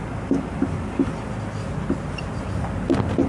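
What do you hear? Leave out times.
Marker writing Arabic script on a whiteboard: a string of short, irregular taps and scratches as the tip strokes and lifts.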